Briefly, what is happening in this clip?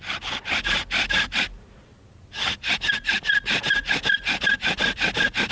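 Bow drill friction fire: the bow sawed fast back and forth, the cedar spindle grinding in the cedar hearth board's notch in quick, even strokes.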